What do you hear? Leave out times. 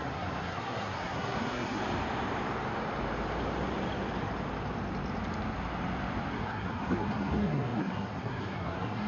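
A slow procession of Chevrolet Corvettes passing close by, their V8 engines running at low speed over tyre noise.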